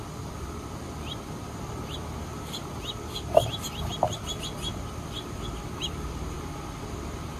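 Birds chirping: a run of short high chirps, quickest about halfway through, over a steady low background hum. Two short, louder low sounds come about halfway through.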